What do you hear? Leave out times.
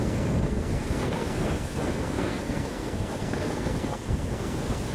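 Loud wind buffeting a moving camera's microphone as the filmer rides down a ski slope, a steady gusting rush mixed with the hiss of a snowboard sliding on snow.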